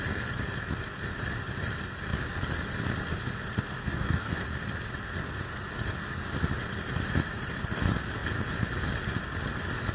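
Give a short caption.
Motorcycle riding at highway speed, its engine running steadily under heavy, gusting wind noise on the microphone from a strong crosswind.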